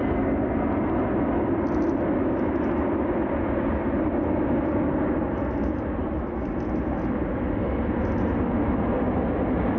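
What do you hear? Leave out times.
Heavy wide-body cargo jet's engines at takeoff thrust: a loud, steady jet roar.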